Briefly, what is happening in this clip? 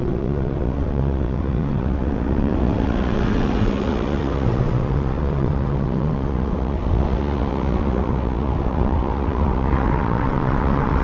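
Road traffic on a city avenue heard from a moving scooter.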